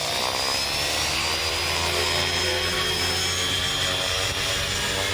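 Radio-controlled model helicopter running: a steady low rotor beat under a thin high motor whine that rises slowly in pitch as the rotor spins up and the helicopter lifts off into a hover.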